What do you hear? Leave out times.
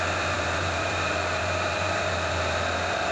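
Steady low machinery hum with a few fixed tones, over the rush and splash of wastewater spilling through V-notch weirs and churning in an aeration tank.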